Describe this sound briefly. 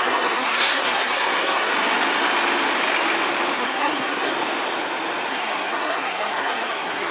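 City transit buses running and pulling through heavy street traffic, with several short air-brake hisses.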